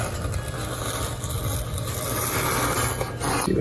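Back of a hobby-knife blade drawn along a brass rod, scraping across brown paper bag to score fold lines: a steady, soft scraping.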